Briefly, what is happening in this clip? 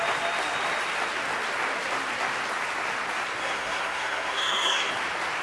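A concert audience applauding steadily.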